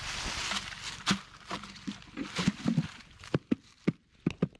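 Dry fallen leaves crunching and rustling underfoot and as gear is set down on the forest floor, ending in a quick run of sharp clicks and knocks.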